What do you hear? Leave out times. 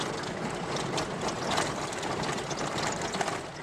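Vehicle driving on a rough dirt track.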